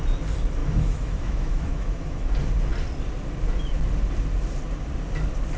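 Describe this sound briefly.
R46 subway car in motion, heard from inside: a loud, steady low rumble of wheels on rail, with faint scattered clicks.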